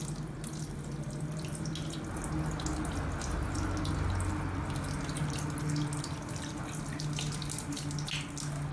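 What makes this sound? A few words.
running water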